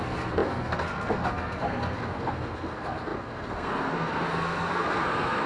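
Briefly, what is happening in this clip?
Bus engine and road noise heard from inside the moving bus.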